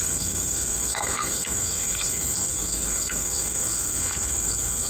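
Steady high-pitched buzzing of insects, with a few light clicks of a metal spoon against a porridge bowl between about one and three seconds in.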